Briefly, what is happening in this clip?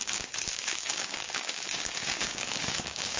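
Plastic packaging crinkling and rustling as a plastic-wrapped bundle of bagged diamond-painting drills is handled, full of small crackles.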